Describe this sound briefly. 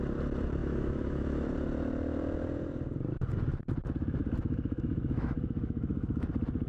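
KTM enduro trail bike engine running close up, its note rising and falling as the throttle is opened and shut over rough ground, with a few brief knocks and dropouts.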